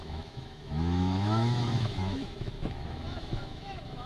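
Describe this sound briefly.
Trail motorcycle engines revving in short rising bursts as a bike is ridden up a muddy rut.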